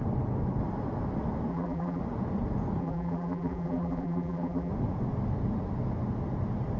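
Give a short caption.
Steady road and tyre noise of a car driving on a snow-covered road, heard from inside the cabin.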